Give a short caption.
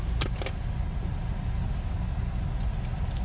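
Steady low rumble of a car engine idling, heard from inside the cabin, with a few sharp clicks of small metal parts being handled.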